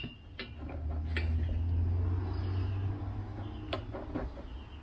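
A low rumble of a passing vehicle that swells to its loudest about two to three seconds in, then fades. Over it come a few sharp clicks of needle-nose pliers on the plastic recoil starter housing as the new cord is worked through.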